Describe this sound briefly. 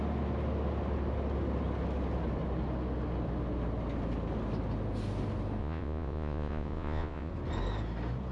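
1984 Peterbilt 362 cabover's straight-stacked Caterpillar diesel engine running steadily while the truck travels at highway speed.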